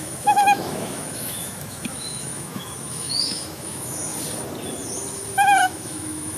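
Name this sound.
animal call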